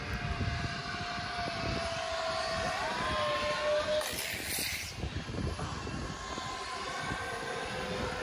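Zip-line trolleys running along the steel cable overhead, giving a whine whose pitch slides down and then rises a few times, over wind buffeting the microphone.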